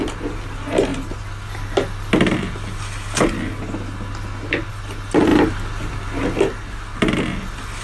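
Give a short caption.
Marbles being launched and played on a homemade cardboard Corinth game (Japanese smartball board): irregular knocks and clicks as they strike the paper-straw pins and the cardboard walls and drop into the scoring slots, with the launcher being pulled and released.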